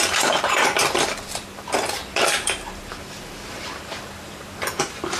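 Metal hand tools clinking and clattering as they are handled and moved about, in a few short flurries of sharp clicks with quiet gaps between.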